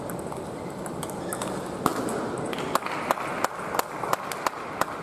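Table tennis balls clicking sharply off bats and tables over a steady murmur of hall noise. A few scattered clicks come first, then from about halfway an even run of clicks about three a second, like a rally or warm-up.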